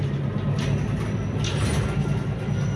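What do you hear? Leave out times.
Inside a Mercedes-Benz Conecto O345G articulated diesel bus under way: steady engine drone with a whine that rises and falls, and rattling from the cabin fittings.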